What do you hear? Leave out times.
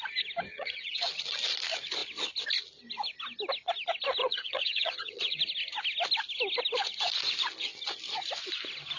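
Grey francolins with their chicks: a continuous, rapid high-pitched peeping from the chicks, with scattered lower clucking calls from the adult birds.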